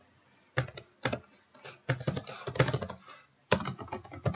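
Typing on a computer keyboard: quick runs of keystroke clicks, starting about half a second in.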